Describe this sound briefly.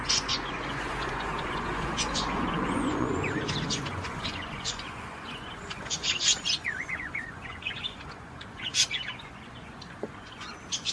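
Small birds chirping in short, scattered calls.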